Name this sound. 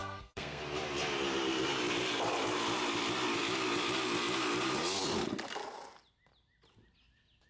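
motorcycle engine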